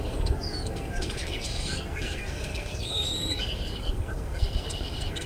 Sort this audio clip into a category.
Soundscapes > Nature